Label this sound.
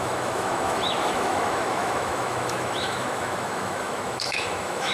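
clicker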